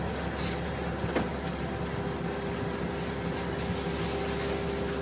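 Inside a LiAZ-5292 city bus standing still with its engine idling: a steady low hum. There is a single click about a second in, and shortly after, a steady whine joins and holds.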